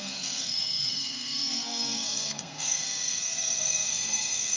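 Makita cordless drill running a small bit into an aluminium heatsink block. It gives a steady high-pitched motor whine that spins up at the start, stops briefly about two seconds in, runs again, and cuts off near the end.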